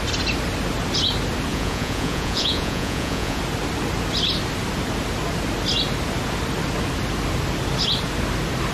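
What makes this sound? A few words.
house sparrow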